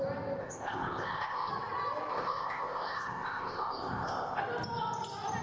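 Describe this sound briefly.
Basketball being dribbled on a hardwood court in a large hall, with players and coaches calling out throughout.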